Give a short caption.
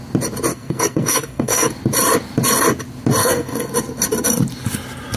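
A plastic scratcher tool scraping the coating off a scratch-off lottery ticket in many short, quick strokes with brief pauses.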